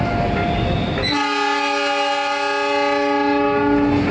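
Passenger carriages rumbling past on the rails, then a train horn sounds one long steady blast of about three seconds, starting about a second in.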